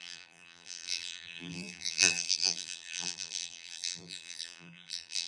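Caged parrots chirping and squawking in frequent short, high-pitched calls, loudest about one and a half seconds in.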